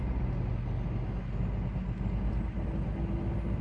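Heavy truck's diesel engine running steadily under way, heard from inside the cab as a low, even drone mixed with road noise.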